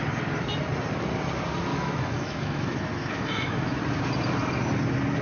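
Steady road traffic noise with a vehicle engine running.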